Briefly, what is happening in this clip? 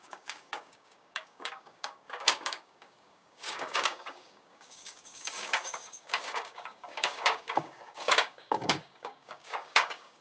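Thin aluminium foil oven liner crinkling in irregular spells as a wooden rolling pin is rolled along its folded seam and hands press the foil flat over the wire inside.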